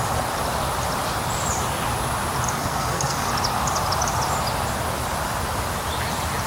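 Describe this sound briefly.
Steady outdoor background of low rumble and hiss.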